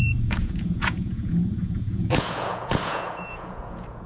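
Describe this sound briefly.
Shot-timer start beep.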